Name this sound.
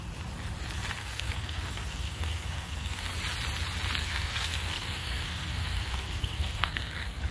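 whisking eggs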